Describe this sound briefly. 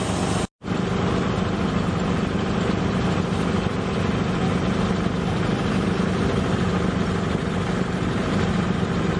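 Small portable petrol engines running steadily, driving an air compressor.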